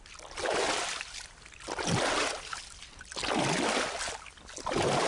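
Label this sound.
water splash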